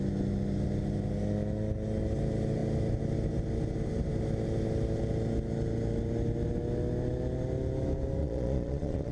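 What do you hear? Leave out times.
Sport motorcycle engine pulling hard at speed under the rider.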